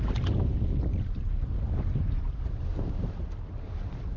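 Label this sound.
wind and water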